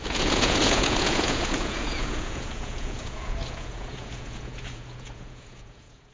121003 Pigeon flock fly away, wing flaps, Toronto
Flock of pigeons flies away, wind flaps, urban. Sony M10. 2012.